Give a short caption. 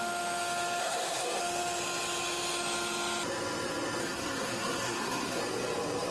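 CNC machine cutting metal: a steady, multi-tone spindle whine over a noisy cutting sound.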